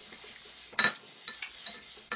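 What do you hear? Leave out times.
Paper towel rubbing across an electric griddle plate, with small clicks and clinks of dishes and utensils.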